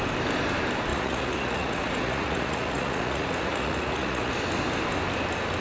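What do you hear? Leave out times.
Steady room noise of a large studio hall, an even hiss-like hum.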